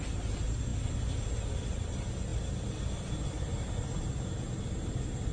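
A steady low rumble with no distinct strokes.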